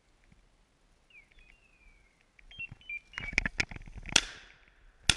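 Two shotgun shots about a second apart near the end; the first is the louder, with a fading echo. Before them come a few thin high whistle-like notes and a short burst of rustling and crackling.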